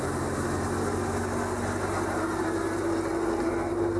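Narrow-gauge diesel locomotive running steadily close by as it passes, its engine giving a low continuous hum with a held tone above it, followed by its carriages rolling past on the track.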